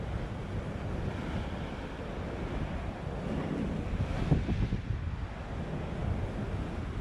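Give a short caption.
Ocean surf breaking and washing over jagged rocks, swelling louder with each incoming wave, with wind buffeting the microphone.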